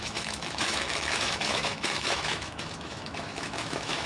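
Plastic packaging crinkling and rustling as a pair of socks is worked free of it by hand, with two sharper crackles about one and two seconds in.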